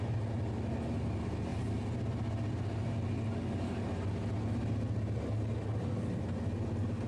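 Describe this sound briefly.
Steady running noise of an Indian Railways Shatabdi Express passenger coach heard from inside, wheels on rails at about 150 km/h, with a strong low hum under an even rumble.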